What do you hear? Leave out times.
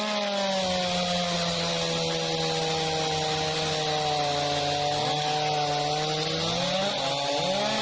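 Two STIHL chainsaws running at high revs while cutting through logs, one with a conventional chain and one with a STIHL Picco Duro hard-metal chain: a steady engine whine over the rasp of the chains in the wood.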